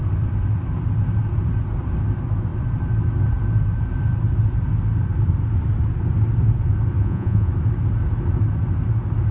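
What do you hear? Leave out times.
Steady low rumble of road and engine noise inside a moving car on a wet highway.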